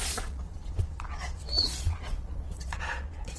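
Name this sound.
dog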